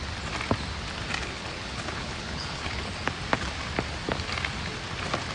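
Light rain in a forest: a steady patter with scattered drops ticking irregularly on leaves.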